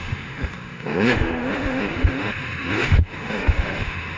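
A KTM 200 XC-W's two-stroke single-cylinder engine being ridden hard on a dirt track, its pitch rising and falling quickly several times from about a second in as the throttle is worked over the bumps. Sharp low thumps come about two and three seconds in, the later one the loudest.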